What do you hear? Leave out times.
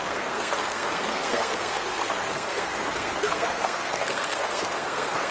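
Shallow river running over a stony bed, a steady rushing.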